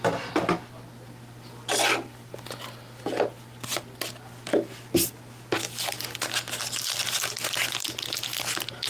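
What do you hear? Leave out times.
Trading cards handled by hand, with short swishes and taps as they slide over one another.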